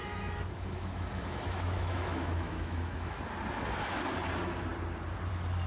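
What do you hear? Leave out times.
Road traffic on a highway: vehicles passing one after another, each swelling and fading.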